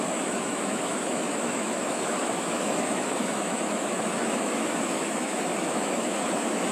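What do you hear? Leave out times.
Rushing water of a swollen, fast-flowing flooded river running over rapids, a steady hiss-and-rush of current.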